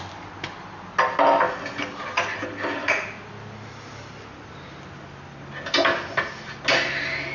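Cast-iron wood lathe tailstock being slid and handled on the lathe bed, metal clanking and scraping on metal: a cluster of clanks about a second in, more up to about three seconds, and two sharp clanks near the end.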